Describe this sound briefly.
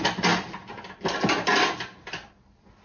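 Rummaging through tools and small hard parts while searching for alligator clips.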